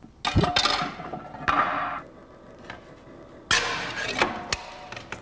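Slate being split into thin sheets by hand: a few sharp knocks, each followed by short bursts of crackling and scraping, the strongest about half a second in and around four seconds.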